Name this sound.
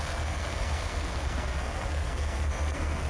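rumble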